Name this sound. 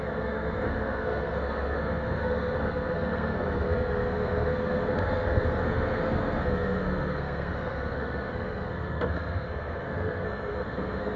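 ATV engine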